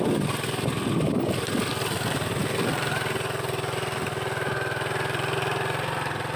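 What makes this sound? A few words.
motorcycle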